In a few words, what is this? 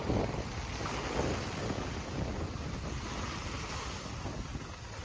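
waves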